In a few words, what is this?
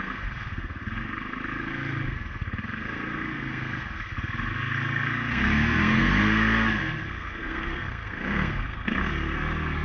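ATV engine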